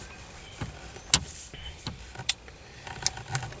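A few light, scattered metal clicks of an Allen key turning the bolt that clamps a short-shifter mechanism to a gear stick, as it is done up tight; the clicks come closer together near the end.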